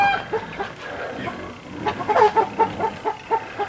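Chickens clucking: one short high call at the start, then a quick run of repeated clucks in the second half.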